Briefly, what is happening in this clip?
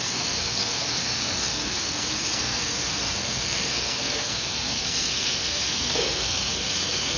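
Marinated meat and beef slices sizzling steadily on a hot Korean barbecue grill plate.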